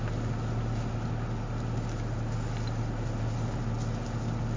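A steady low hum with a faint even hiss, with no distinct events.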